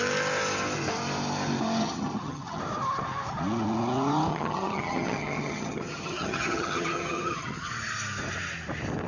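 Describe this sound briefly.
Drift cars sliding through a corner one after another, engines revving hard with the pitch rising and falling as the throttle is worked, over continuous tyre screech.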